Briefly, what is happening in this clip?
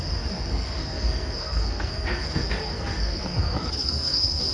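Crickets chirping in a continuous high-pitched trill, over a low background rumble.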